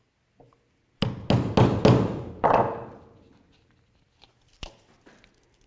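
Mallet driving a steel stitching chisel through veg-tanned leather onto a pounding board: five quick blows about a second in, punching a row of stitch holes, then a single faint click.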